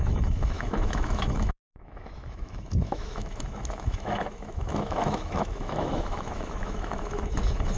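Mountain bike descending a rocky dirt trail, heard from a camera on the rider: a steady rumble of tyres and wind on the microphone, with rattles and knocks from the bike over stones. The sound cuts out briefly a little over one and a half seconds in, fades back in quieter, and builds again.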